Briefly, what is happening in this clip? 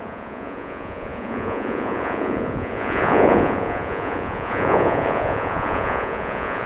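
Jet noise from a Boeing 787 Dreamliner's twin turbofan engines as the airliner flies a low, banking display pass, with a faint engine whine over the roar.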